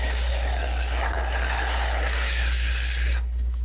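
Liquid glue squeezed from a soft plastic squeeze bottle in a line across a paper page: a faint, steady hiss that stops shortly before the end.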